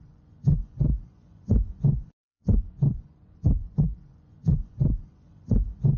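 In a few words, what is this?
heartbeat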